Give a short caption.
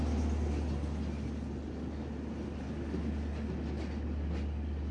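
Bangladesh Railway intercity passenger coaches passing close by at speed: a steady, loud rumble of wheels on rails with a clickety-clack over the rail joints.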